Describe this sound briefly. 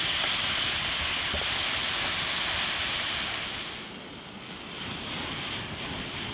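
Beef cubes sizzling as they sear in a hot cast iron skillet over a campfire: a loud, steady frying hiss that swells and eases a few times.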